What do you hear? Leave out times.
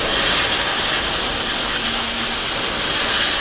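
8 kW fiber laser cutting mild steel with high-pressure compressed air as the assist gas: a steady, loud hiss of the air jet at the cutting head.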